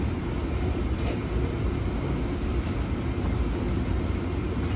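Steady low drone of a screen-printing shop's machinery, the conveyor dryer running, with a faint light click about a second in.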